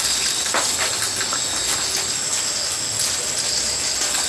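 Rural outdoor ambience dominated by insects droning steadily in a thin high-pitched tone, with a faint click about a second in.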